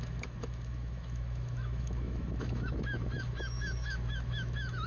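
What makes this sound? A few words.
boat engine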